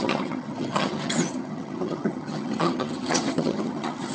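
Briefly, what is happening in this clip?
A cat handling a freshly caught bird on a wooden porch and rug.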